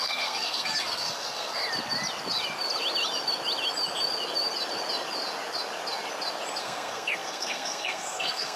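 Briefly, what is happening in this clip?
Common linnets singing: a continuous twittering of short high chirps and rapid trills, over a steady background hiss.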